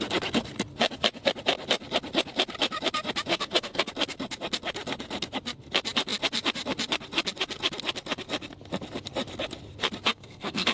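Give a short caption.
A small hand saw cutting through a thin wooden log with quick, even back-and-forth strokes, broken by a few short pauses.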